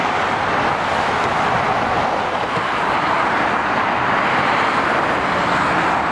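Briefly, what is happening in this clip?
Steady road traffic on a dual carriageway: the tyre and diesel engine noise of lorries and cars driving past, with small swells and dips as individual vehicles go by.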